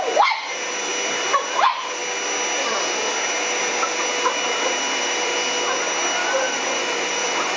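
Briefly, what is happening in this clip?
Upright vacuum cleaner running on carpet, a steady motor whine.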